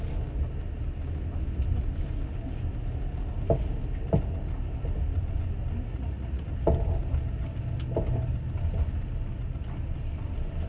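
Passenger train running, heard from inside the carriage: a steady low rumble from the wheels on the rails, with a few sharp knocks in pairs as the wheels cross rail joints.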